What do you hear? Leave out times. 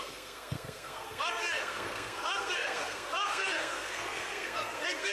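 Shouting voices of corners and onlookers over a kickboxing bout, with scattered thuds of gloved punches and kicks landing and feet on the ring canvas.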